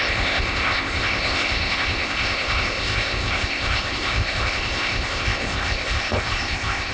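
LEGO M motor and its gear train running steadily with a geared whir as it raises the landing craft's bow ramp, with a single sharp click about six seconds in.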